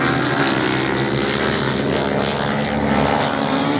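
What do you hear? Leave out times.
Several racing motorcycle engines revving hard together, their pitches rising and falling as the riders accelerate and change gear.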